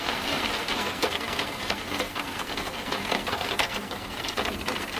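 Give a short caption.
Soft, steady rain: a dense, even patter of small drops tapping over a constant wash of rainfall.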